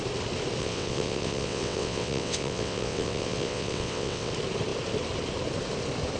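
Small jungle stream running over rocks: a steady rushing, with one short click about two and a half seconds in.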